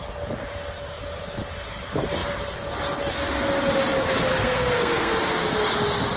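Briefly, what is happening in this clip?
United CRJ200 regional jet's twin GE CF34 turbofans on landing approach, getting louder as it passes low overhead. The engines' whine falls in pitch as the jet goes by, with a rush of hiss at the loudest point. Wind rumbles on the microphone underneath.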